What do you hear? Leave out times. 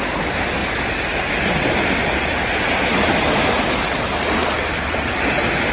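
Calm sea surf.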